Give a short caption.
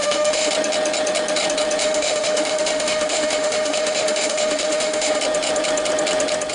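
Domestic electric sewing machine running steadily as it stitches a seam through two layers of fabric: a steady motor whine with a rapid, even clatter of the needle.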